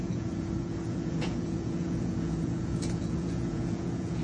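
Steady hum of room ventilation or refrigeration with a constant low drone, and two light clicks, about a second and a half and about two and a half seconds in.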